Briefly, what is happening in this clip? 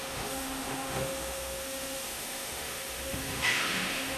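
Factory machinery running with a steady, even hum over a bed of mechanical noise. Short hisses break in a few times.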